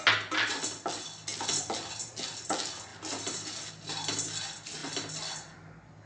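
Wooden spatula stirring dry split gram (futane dal) in a non-stick kadhai as it dry-roasts, the grains rattling and scraping against the pan with each stroke. The stirring stops near the end, leaving a faint low hum.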